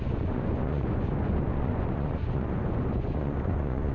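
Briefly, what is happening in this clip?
Steady, loud wind rush buffeting a GoPro action camera's microphone while a mountain bike is ridden along the road.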